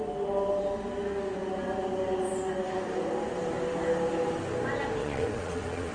San Michele Church, Pavia, Italy - 05 - October, Wednesday 430PM, 14C, Vespri
Vesper choirs recorded from outside, close to the small single-lancet window of the Church, while few people passing by